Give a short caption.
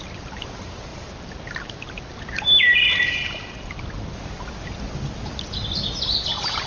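A wilderness thunderstorm field recording.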